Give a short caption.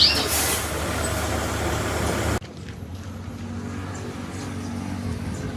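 A large truck's diesel engine running as it pulls in.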